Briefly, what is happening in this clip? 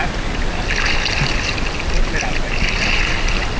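Kayak paddling.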